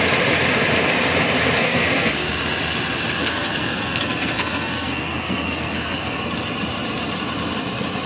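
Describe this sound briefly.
Yanmar rice combine harvester running through standing rice, its engine and cutting and threshing machinery making a steady, dense mechanical rattle.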